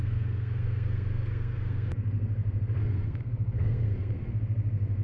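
Yamaha MT-25's 250 cc DOHC parallel-twin engine running at low revs in slow traffic. Near the end it settles into an even idle pulse.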